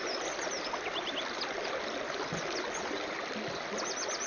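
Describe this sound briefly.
Steady rush of small waterfalls and a stream.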